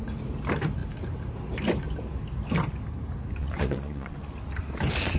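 Wind rumbling on the microphone, with small waves slapping against a fiberglass sailboat hull at the waterline about once a second.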